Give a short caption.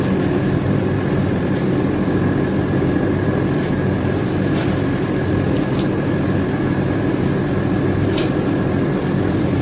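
Steady low mechanical hum with a thin high tone running through it, and a few faint clicks.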